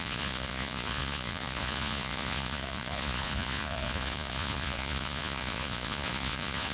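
Steady rushing noise of the pond's splashing fountain and wind, with a low buffeting rumble. A single sharp knock about three seconds in, and a few faint short chirps now and then.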